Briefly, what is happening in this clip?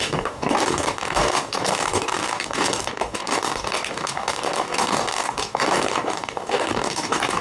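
Plastic biscuit packet being crinkled and squeezed in the hands: dense, rapid crackling that goes on with only brief lulls.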